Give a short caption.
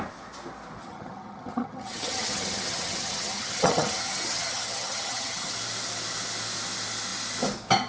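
Dishes and containers knocking and clattering on a kitchen worktop.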